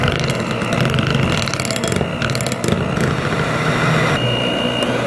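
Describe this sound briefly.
Electric hand mixer beating coffee buttercream in a glass bowl.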